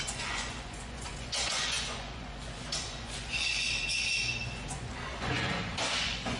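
A scissor lift cart rolling on its casters over a concrete floor, with a faint squeal about halfway through, among a few clinks and knocks of chain and steel.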